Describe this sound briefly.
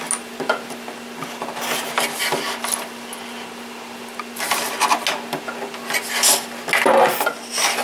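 Hands handling servo wires and pushing a plastic bind plug into a port inside a model airplane's wooden fuselage: scattered small clicks, taps and rustles.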